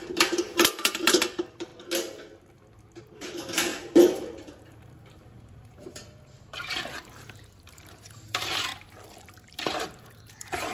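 Marinated chicken being scraped out of a container into a large metal pot of wet curry base, then stirred with a ladle: wet squelching and scraping with metal knocks. A dense run of scrapes and clicks comes first, a louder knock about four seconds in, and separate stirring strokes in the second half.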